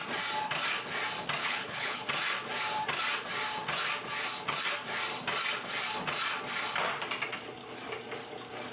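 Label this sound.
power hacksaw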